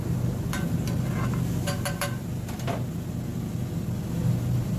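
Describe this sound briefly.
A steel ladle clinks against a large flat iron tawa while stirring a thick sauce.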